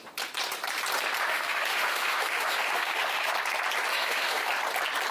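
Audience applauding: a few scattered claps at first, swelling within about a second into steady, full applause.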